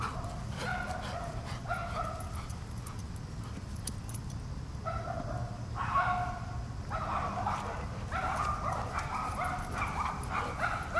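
A dog barking and yipping in short, repeated high calls, in bursts that come thicker and faster in the second half.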